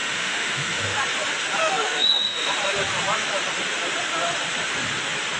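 A steady loud hiss covers the court sound, with faint scattered voices of players and spectators under it. A short, thin high tone sounds about two seconds in.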